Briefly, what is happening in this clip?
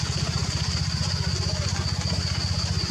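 Steady forest ambience: a constant high-pitched hiss over a low rumble, with four short falling chirps scattered through it.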